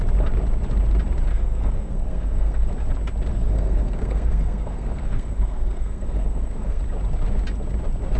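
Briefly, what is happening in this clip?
Vehicle driving slowly on a dirt and gravel road, heard from inside the cab: a steady low rumble of tyres and engine with occasional small clicks.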